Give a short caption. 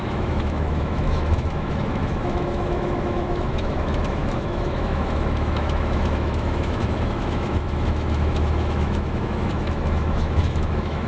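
Detroit Diesel Series 60 inline-six diesel of an MCI D4500 coach running, heard inside the passenger cabin as a steady low drone that shifts pitch a little now and then.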